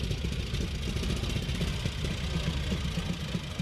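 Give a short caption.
Railroad speeders (small track motorcars) running along the rails, their small engines firing in a rapid, even beat as they roll in one after another.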